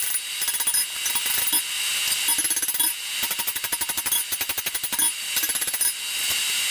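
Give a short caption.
Hammer blows on hot 5160 steel at an anvil, coming quickly and unevenly, with the anvil ringing through them as the bowie knife blade is forged.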